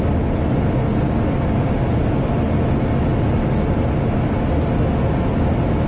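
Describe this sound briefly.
Aeroprakt A-22 Foxbat's engine and propeller droning steadily in flight, heard from inside the cockpit.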